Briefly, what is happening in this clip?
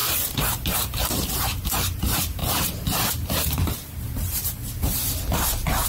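Paintbrush bristles stroking paint onto thin cereal-box cardboard: a faint, rapid scratchy brushing that stops briefly a few times.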